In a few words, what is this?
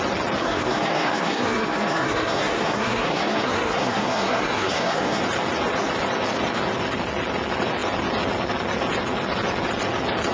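airplane engine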